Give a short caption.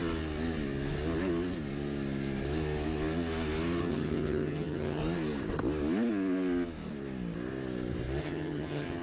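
Dirt bike engine revving up and down over and over as it is ridden round a motocross track. The pitch climbs with each burst of throttle and drops back between them, heard close up from the bike's handlebars.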